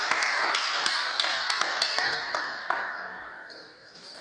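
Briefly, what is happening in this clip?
Table tennis play: the plastic ball clicking sharply off the bats and the table, with footsteps and voices.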